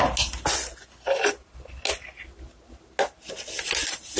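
Plastic wall-clock case being handled and turned over on a stone countertop: a run of irregular sharp clicks and short scrapes, loudest as a pair of knocks just after the start.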